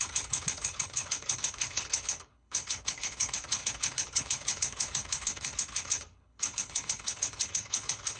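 Fast, steady typing on a 1973 Smith-Corona Galaxie Twelve manual portable typewriter: typebars strike the platen about five or six times a second, in three runs with two brief pauses.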